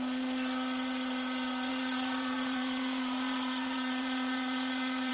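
Steam whistle of the steam streetcar boat Minnehaha sounding one long, steady blast.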